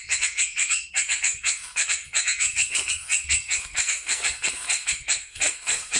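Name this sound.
animal calls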